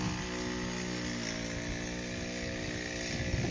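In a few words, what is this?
chainsaw engine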